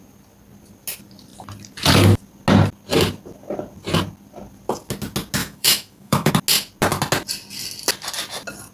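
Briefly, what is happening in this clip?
Close-up kitchen food-prep sounds.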